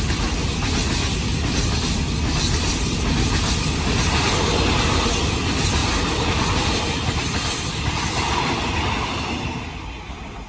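Freight train of container flat wagons rolling past, wheels running and clicking over the rails. The noise fades as the last wagons go by near the end.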